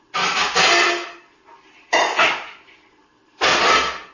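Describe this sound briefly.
Steel pots and utensils clattering and clanking: about seven short, loud clatters spread irregularly, with quiet in between.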